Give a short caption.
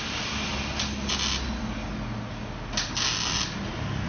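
Electric welder laying tack welds on a scooter's steel exhaust pipe.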